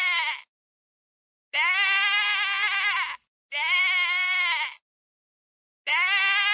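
Sheep bleating four times, each bleat about a second or more long with a wavering, quavering pitch, separated by short silences.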